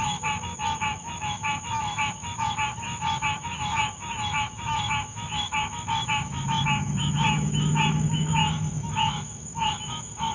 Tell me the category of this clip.
Sound effects > Animals